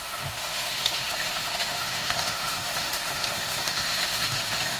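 Canned sardines in tomato sauce sizzling and crackling in a hot pan of frying onions as they are emptied in, a steady hiss with many small spattering crackles.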